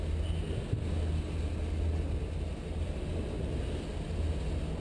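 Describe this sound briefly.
Volvo Penta V8-270-C-A 5.0-litre V8 sterndrive engine running steadily under way at a little over 1,000 RPM, a constant low drone mixed with the rush of water against the hull.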